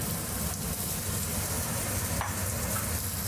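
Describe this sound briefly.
Onions sizzling in hot oil as they sauté in a pan, with a few taps of the spoon stirring them, over a steady low rumble.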